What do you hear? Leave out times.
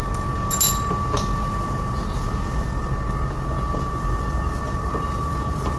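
Steady low machine rumble with a constant high whine running underneath, in a vehicle workshop.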